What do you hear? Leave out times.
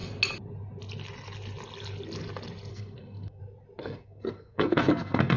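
Hulled mung beans being scraped with a metal spoon from a ceramic bowl into a blender jar.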